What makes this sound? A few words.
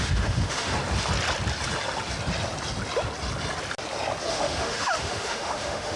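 wind and waves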